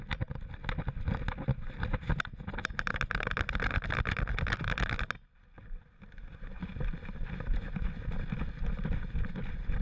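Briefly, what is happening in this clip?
Rubbing, bumping and rustling of a back-mounted GoPro camera and its harness against a poodle's fur as the dog walks, a dense run of small clicks over a low rumble.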